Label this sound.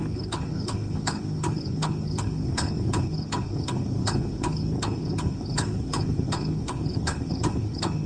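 ticking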